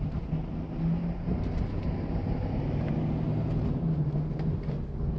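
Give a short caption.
Steady low hum of a running motor.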